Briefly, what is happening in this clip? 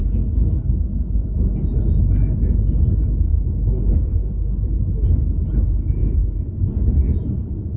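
Road noise inside a moving Mercedes-Benz car on a highway: a steady low rumble of tyres and engine, with frequent small clicks and rattles from the cabin.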